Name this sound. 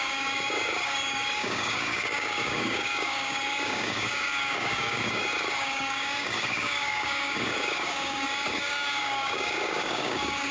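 hand mixer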